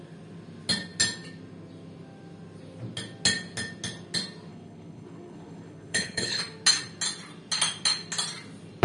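A metal spoon clinking against a frying pan and plate in quick groups of sharp taps as cooked chicken liver is scooped into bread rolls, with one heavier, duller knock about eight and a half seconds in, the loudest sound of the stretch.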